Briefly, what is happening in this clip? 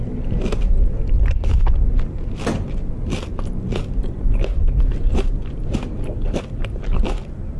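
Close-miked chewing of a raw red chili pepper.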